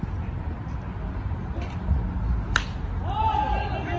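A pitched baseball meeting something with one sharp crack about three quarters of the way through, over a steady low background rumble. Right after it a man's raised voice calls out.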